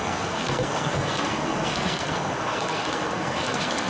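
H0 scale model train, an electric locomotive hauling container wagons, rolling past on the layout track, its wheels clicking over the rails, with two sharper clicks a little under a second in. A steady background hum of the exhibition hall runs underneath.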